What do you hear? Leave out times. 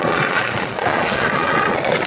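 Skateboard wheels rolling over concrete and brick pavers, broken by repeated sharp clacks of the board popping and landing.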